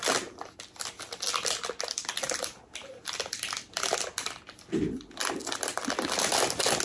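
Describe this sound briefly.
Crinkly packaging of a Tokidoki blind box being handled and opened by hand: irregular crinkling and rustling, with a few louder flurries.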